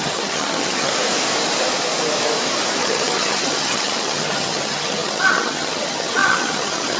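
Steady hiss of outdoor background noise, with two short squeaky calls about a second apart past the middle.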